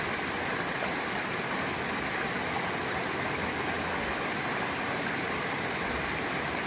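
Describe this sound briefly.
Shallow river flowing over a rocky bed: a steady, even rushing of water.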